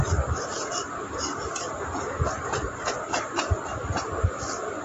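Dry-erase marker drawing short strokes on a whiteboard: a series of faint scratches and light taps.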